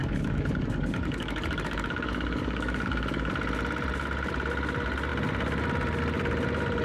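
Single-cylinder diesel engine of a two-wheel walking tractor running under load with a rapid, even chugging beat as it pulls a trailer loaded with rice sacks through a muddy field.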